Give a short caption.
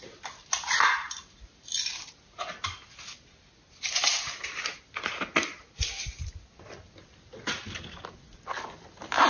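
Hands pulling and stretching sticky pink slime out of a plastic toy container, irregular short sticky pops and crackles, with plastic clicks as the toy containers are opened.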